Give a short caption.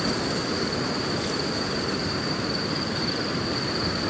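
Crickets or similar insects trilling in one steady high tone over a soft wash of wind.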